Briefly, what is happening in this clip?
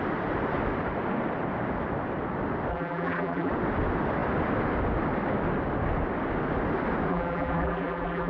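Steady rushing of river whitewater, with low wind rumble buffeting the microphone.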